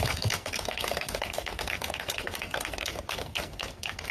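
Scattered applause from a small audience: many separate hand claps at an uneven pace that die away near the end.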